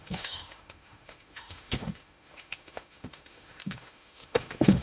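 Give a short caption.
German Shepherd puppies eating dry kibble from stainless steel bowls.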